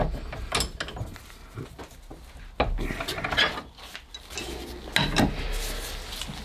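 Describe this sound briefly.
Irregular metal clinks, taps and scrapes as the loosened cap of a cast steam-boiler clack valve is unscrewed by hand in a vise and a steel adjustable spanner is handled against the fittings.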